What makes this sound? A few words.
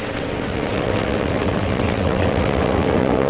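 drone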